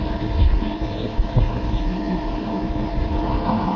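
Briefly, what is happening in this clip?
Go-Ped X-ped scooter's ported 23cc LH two-stroke engine revving up and down as the scooter is ridden around.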